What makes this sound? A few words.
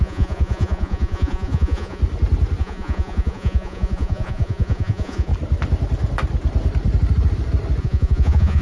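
engine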